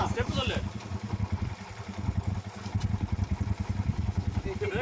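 Motorcycle engine running under way on a dirt track, a rapid even pulse of firing strokes. Voices call out briefly just after it starts, and a group starts cheering near the end.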